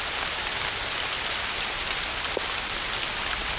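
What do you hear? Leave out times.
Light, fine rain falling steadily: an even hiss with scattered sharp ticks.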